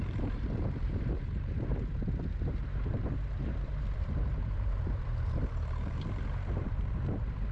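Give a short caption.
Grey Ferguson tractor engine running steadily under load as it pulls a mounted plough.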